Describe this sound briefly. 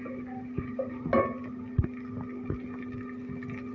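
Sliced onions frying in oil in an aluminium pot, sizzling as a wooden spoon stirs them, with a few sharp knocks of the spoon against the pot.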